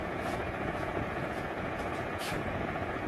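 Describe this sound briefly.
Steady low background rumble with a few faint short strokes of a marker on a whiteboard.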